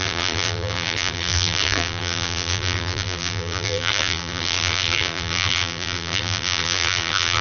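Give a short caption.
Satin ribbon being pulled and tied into a bow on a kraft paper bag: faint, scattered swishes and paper crinkles.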